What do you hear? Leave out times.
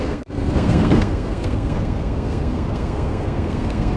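Wind buffeting a chest-mounted GoPro Hero 9's microphone on a moving bicycle, a steady low rush.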